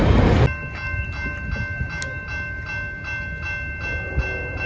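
Freight train cars rumbling past, cut off abruptly less than a second in. Then a railroad crossing bell ringing steadily at about three strokes a second, with the gates down.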